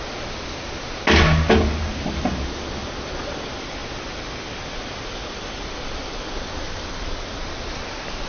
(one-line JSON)
{"title": "quarry, Marušići, Croatia - void voices - stony chambers of exploitation - reflector", "date": "2012-09-10 14:15:00", "description": "broken reflector moved by wind, hitting metal column", "latitude": "45.41", "longitude": "13.74", "altitude": "269", "timezone": "Europe/Zagreb"}